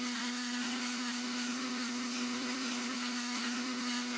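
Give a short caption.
Kitchen blender motor running on a load of vegetable oil and liquid and powdered detergent, whipping them into a creamy emulsion.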